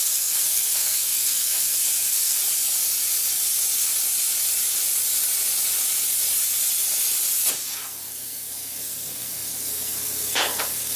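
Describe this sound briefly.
Hand plasma cutter cutting steel plate: a loud, steady hiss of the arc and air jet, broken by a few brief gaps where the cut stops and restarts.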